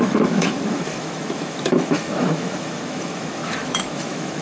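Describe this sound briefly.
Spoon and fork clinking and scraping against a plate.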